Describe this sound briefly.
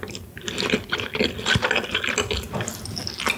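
Close-miked chewing of a piece of nigiri sushi topped with torched fish fin: soft, wet mouth sounds with many small, irregular clicks.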